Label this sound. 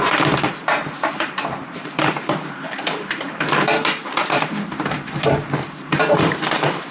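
crocodile clips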